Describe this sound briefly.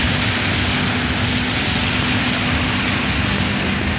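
A steady mechanical hum under a steady hiss, with no voices.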